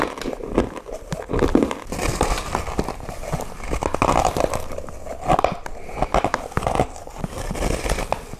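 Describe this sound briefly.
Crushed ice being bitten and chewed: a dense run of sharp, crackling crunches.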